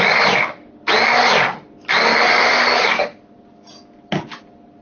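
Mini food processor pulsed three times, its motor running in short bursts of about a second each to chop a chunky mushroom and chestnut burger mixture, the third burst the longest. A couple of light clicks follow near the end.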